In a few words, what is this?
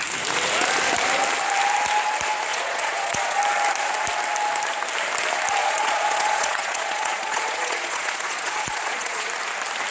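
applause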